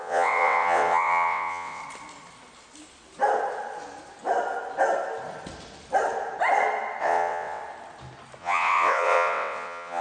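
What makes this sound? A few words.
dog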